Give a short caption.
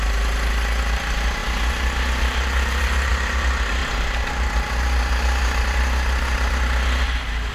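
Kart engine running hard on track, its pitch rising and falling with speed and easing off briefly a few times, over a heavy low rumble from the kart's vibration on the onboard camera.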